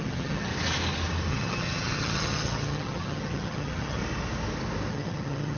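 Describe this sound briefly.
A car driving in town: steady engine and tyre noise.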